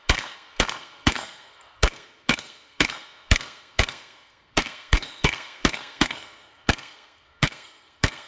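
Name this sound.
carbine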